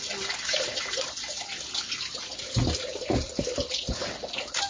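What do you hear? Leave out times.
Machete chopping bamboo slats.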